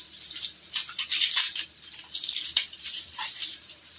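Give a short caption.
Plastic wrapping crinkling and rustling in quick crackles as it is peeled off a motorcycle racing exhaust header pipe.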